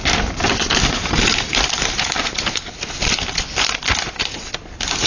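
Paper instruction sheet and plastic parts bags rustling and crinkling as they are handled, a dense run of irregular crackles.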